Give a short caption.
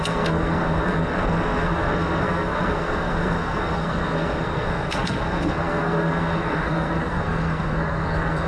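Trek Farley 5 fat bike's 5-inch tyres rolling on a paved trail at about 10 mph.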